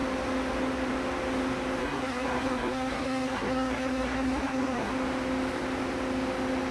Kaohsiung Station - the train noise
Before starting the train noise, Sony ECM-MS907, Sony Hi-MD MZ-RH1
高雄市 (Kaohsiung City), 中華民國, 25 February